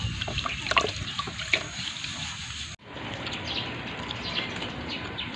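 A few small water splashes and drips over a low watery background. After a sudden cut about halfway, outdoor ambience with birds chirping many short, high notes.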